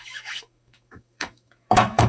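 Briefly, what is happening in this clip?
A rubber stamp on a clear acrylic block being wiped clean of ink, a run of short scratchy rubbing strokes.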